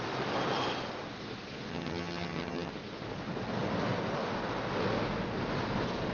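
Ocean surf breaking and washing ashore, with wind, swelling and easing with the waves.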